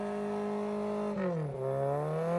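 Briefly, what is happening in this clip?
Lifted Toyota's engine held at high revs during a burnout, with the tyres spinning and squealing. The revs dip briefly a few times.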